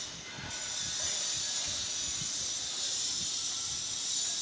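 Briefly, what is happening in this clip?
Telcoma-motorised telescopic sliding gate moving along its steel track under the motor's drive, its wheels and panels making a steady rolling, hissing noise with irregular low knocks.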